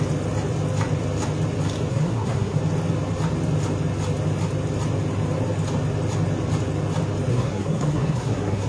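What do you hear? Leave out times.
Kitchen knife chopping parsley on a wooden cutting board: a run of light, quick taps over a steady hiss from the stove.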